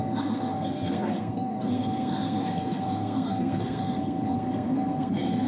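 Train running, heard from inside the driver's cab: a steady rumble of wheels and rails, with a constant high tone held over it.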